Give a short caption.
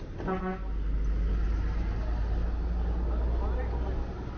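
Diesel being pumped into a truck's fuel tank at a roadside pump.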